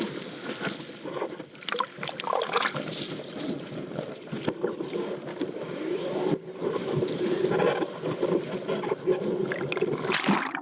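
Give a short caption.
Water rushing and splashing around a wing-foil board moving through choppy water, in uneven surges, with wind buffeting the microphone of a camera fixed to the hand-held wing.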